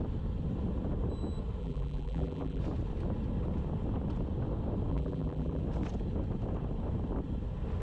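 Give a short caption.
Steady low wind rumble on the microphone of a handlebar-mounted camera as a road bike coasts downhill at about 15 mph.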